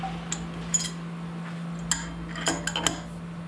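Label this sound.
milling machine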